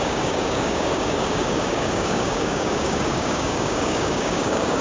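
River rapids rushing: a steady, even wash of white water running fast over rock.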